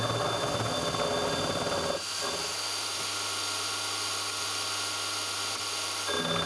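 Milling machine spindle running with a gear-cutting form cutter cutting teeth into a gear blank: a steady machine whine over a hiss. Its low hum changes about two seconds in and changes back near the end.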